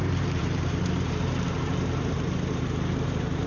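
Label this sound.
riding mower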